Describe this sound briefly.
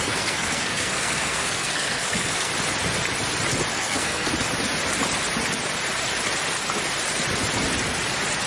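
Steady rain with rolling thunder.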